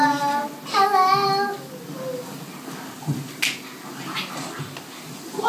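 A child's voice holding two long sung notes, the second one wavering, followed by a quieter stretch and then a short loud vocal sound near the end.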